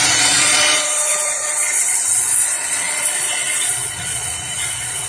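CNC wood lathe turning a wooden spindle while its router carving spindle cuts the wood: a steady, high-pitched machining whine and hiss. It is loudest in the first second, eases about a second in, and drops again about four seconds in.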